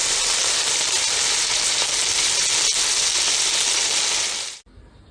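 A steady, even hiss that cuts off suddenly about four seconds in, leaving only faint room tone.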